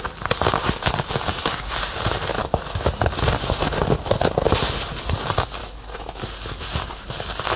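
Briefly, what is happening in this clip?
Soft fluffy objects brushed and rubbed against the ears of a binaural microphone.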